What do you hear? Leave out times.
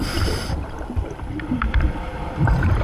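Scuba diver breathing through a regulator underwater.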